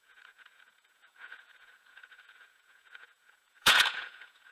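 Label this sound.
shotgun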